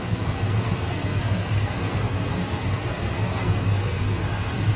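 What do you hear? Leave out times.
Steady low hum of a kitchen range hood's extractor fan.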